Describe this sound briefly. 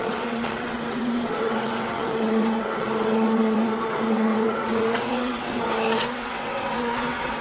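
Immersion (stick) blender running on high, its motor humming steadily as the blade purées stewed tomatoes into soup in a stainless steel pot.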